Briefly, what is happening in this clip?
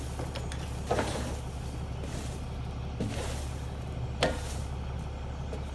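Push broom sweeping wood chips and bark debris across a wooden trailer deck: about five scraping strokes, a couple of them starting with a sharp knock, over a steady low hum.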